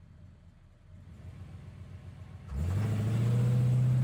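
A motor vehicle engine starts about three quarters of the way in, its pitch rising quickly and then holding steady as it runs; before that there is only faint low noise.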